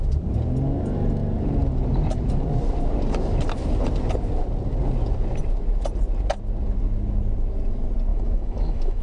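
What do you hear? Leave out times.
Off-road vehicle's engine pulling slowly through a shallow stream and reed bed, its revs rising and falling.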